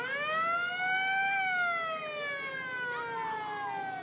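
Fire truck siren wailing. It climbs quickly over about a second, falls slowly over the next three, and starts rising again at the very end.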